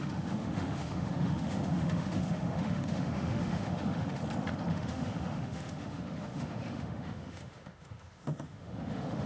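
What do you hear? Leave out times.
Shallow river water sloshing and splashing around a man wading with a drift boat and around the boat's hull.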